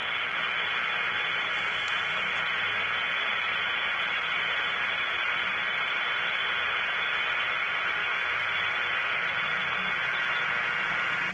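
Loud hiss of static from an airband radio receiver, cut off abruptly about eleven seconds in, leaving only a faint low background.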